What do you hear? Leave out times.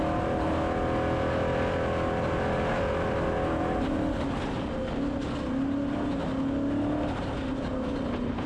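Off-road race truck's engine running hard at racing speed, heard from inside the cab, its pitch wavering up and down with the throttle over a constant rattle and rush of wind and terrain.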